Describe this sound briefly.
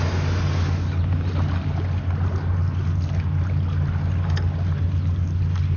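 Steady low hum of the fishing kayak's drive as the kayak moves along.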